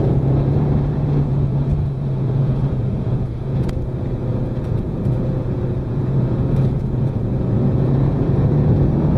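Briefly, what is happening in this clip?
Renault Mégane RS 250's turbocharged 2.0-litre four-cylinder engine heard from inside the cabin while driving along a winding road.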